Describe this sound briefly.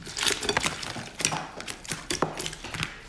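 Soy-based sauce with chopped chilli and green pepper poured from a glass bowl over a plate of raw shrimp, the liquid splashing and dripping, with many irregular small clicks and taps.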